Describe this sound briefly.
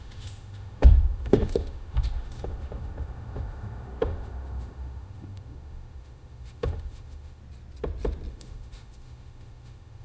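Light metal clicks, taps and one scrape from a feeler gauge and small hand tools working a motorcycle engine's valve adjuster while the valve lash is set.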